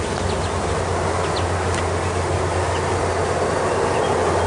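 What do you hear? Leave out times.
Steady low hum under a light hiss.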